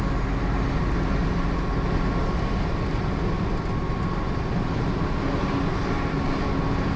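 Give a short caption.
Heavy truck driving, with a steady engine drone and road rumble. The engine note shifts to new pitches a few times as speed and gears change.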